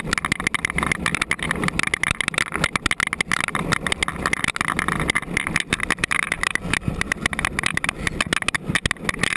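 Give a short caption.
Gravity luge cart rolling downhill on a sealed track: a steady rumble and rattle of its wheels and frame on the asphalt.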